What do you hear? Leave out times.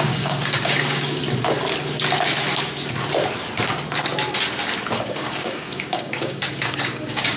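Wet sloshing and dripping as a hand works cotton fuse threads through a bowl of black-powder slurry, in many irregular small splashes.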